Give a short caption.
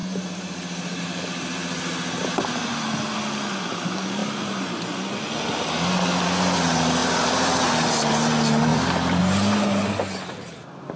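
Mercedes-Benz G-Class off-roader's engine working under load as it climbs, its pitch rising and falling with the throttle and growing louder as it comes closer.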